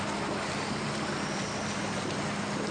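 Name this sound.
boat engine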